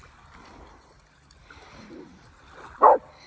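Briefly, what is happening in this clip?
A dog barking in pairs.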